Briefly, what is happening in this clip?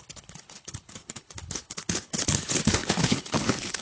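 A dog's paws crunching quickly on ice-crusted snow as it runs.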